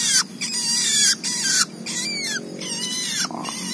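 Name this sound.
shrike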